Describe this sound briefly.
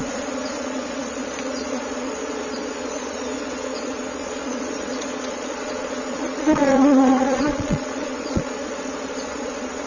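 Honeybee colony humming steadily over the open hive's top bars, with a steady high-pitched whine underneath.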